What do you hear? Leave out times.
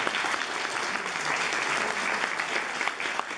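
Audience in a hall applauding, a dense clapping of many hands.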